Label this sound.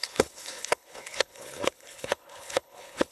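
tent peg hammering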